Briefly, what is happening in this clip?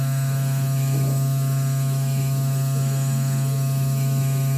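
Spindle motor of a DIY Arduino-controlled, 3D-printed CNC engraver running steadily while its pointed engraving bit cuts into a plastic card: an even low hum with a long string of higher overtones and a hiss above.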